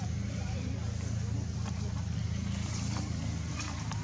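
Steady low hum of an idling engine, with faint voices wavering in the background and a couple of soft clicks.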